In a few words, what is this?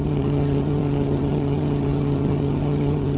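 outboard motor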